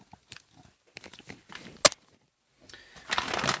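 Handling noises on a kitchen table: scattered light clicks and knocks, one sharp click about two seconds in, then a crinkly rustle near the end.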